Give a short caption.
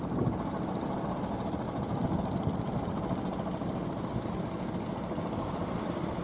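Engines of small outrigger fishing boats running steadily with a low hum as the boats motor through the surf, over the wash of breaking waves.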